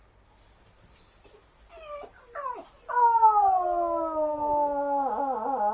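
Jack Russell terrier howling. A couple of short rising whines come about one and a half seconds in, then one long howl that slowly falls in pitch and wavers near the end. It is howling for its absent owner.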